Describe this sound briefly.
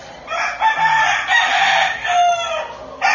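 Several gamecocks crowing one after another, their crows overlapping, with some clucking.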